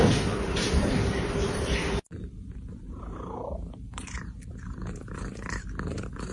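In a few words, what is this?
cat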